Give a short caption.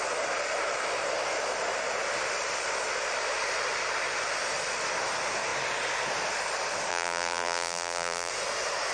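Lockheed C-130 Hercules's four Allison T56 turboprop engines running close by, a steady loud rushing sound.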